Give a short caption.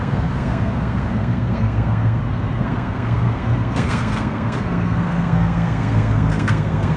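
Steady low rumble of road traffic.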